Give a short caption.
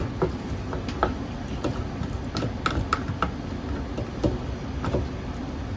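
A spatula stirring and scraping thick curry in an aluminium square mess tin, giving irregular clicks and taps.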